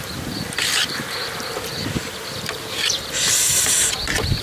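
Close-up eating sounds of rice noodles with fresh vegetables: chewing and scattered clicks, a short hissing slurp a little after three seconds, and a quick run of clicks near the end.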